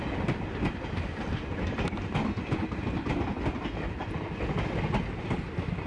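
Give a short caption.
Passenger coaches rolling past close by, their wheels clattering rhythmically over rail joints, over the steady low throb of the departing WDG3A's turbocharged 16-cylinder ALCO diesel engine under notched-up power.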